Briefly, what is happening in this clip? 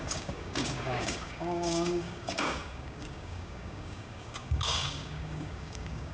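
A string of sharp plastic clicks and knocks as the oil filler cap on a Porsche 981 Cayman S's engine cover is put back and screwed shut after the oil fill.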